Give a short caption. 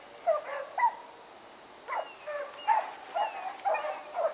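A pack of rabbit dogs giving mouth as they run a rabbit's track.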